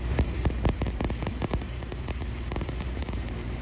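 Stick welding arc crackling and sizzling quietly as the electrode runs a fill pass over the pipe's root pass. The crackles are thick for about two seconds, then thin out to a steady hiss.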